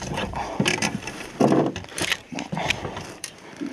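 Irregular clicks, knocks and rustles of a black bass being handled in a plastic-gloved hand on a boat deck, with scattered short bursts of noise.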